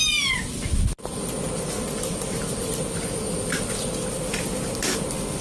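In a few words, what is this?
kitten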